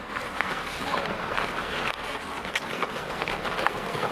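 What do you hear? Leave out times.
Ice hockey play on an outdoor rink.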